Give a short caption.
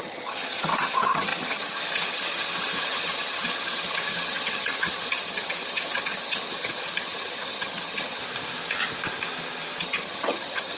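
Sliced onion and garlic sizzling in olive oil in a frying pan.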